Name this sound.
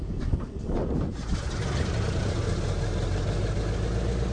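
aircraft engine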